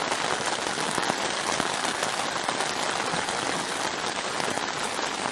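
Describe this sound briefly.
Steady, heavy rain falling on a tarp tent roof, heard from inside the tent as a dense, even hiss of countless drop ticks.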